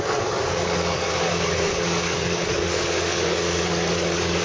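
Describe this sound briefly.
Small motorboat's engine running at speed, with the rush of water and spray along the hull.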